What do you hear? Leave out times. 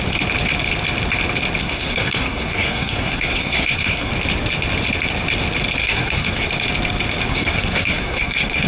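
Underwater ambience picked up by a GoPro in its waterproof housing: a steady hiss full of small crackles and clicks.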